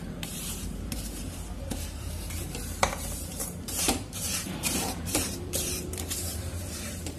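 A spatula (khunti) stirring and scraping a mixture of milk powder, ghee and sugar around a pan, in quick irregular strokes, over a steady low hum.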